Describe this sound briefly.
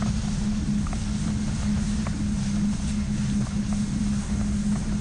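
Jet ski engine running steadily while under way, one unchanging drone over a low rumble, with wind on the microphone.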